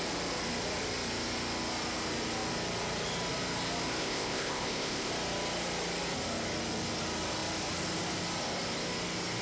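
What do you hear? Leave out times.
Walk-behind motorised floor-cleaning machine running steadily as it is pushed along, a loud continuous machine noise with several steady tones.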